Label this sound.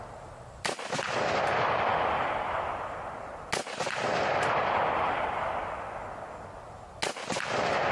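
rifle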